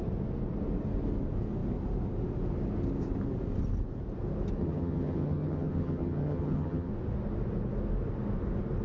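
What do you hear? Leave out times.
Steady road and engine noise of cars at motorway speed, heard from inside a following car's cabin.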